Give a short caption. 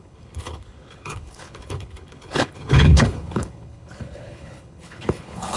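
Irregular metallic clinks, jingles and scrapes of hand work on a bus's front wheel hub.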